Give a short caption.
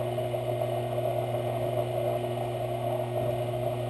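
Sherline metal lathe motor running steadily at high speed while a round hand file is held against a spinning brass rod, giving an even rasping scrape over the motor's steady hum as the file cuts a deepening groove.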